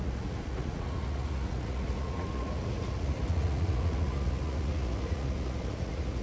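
Caterpillar C13 diesel engine of a NABI 40-ft transit bus running, heard on board from the rear seats, with a deep steady drone that swells briefly about halfway through.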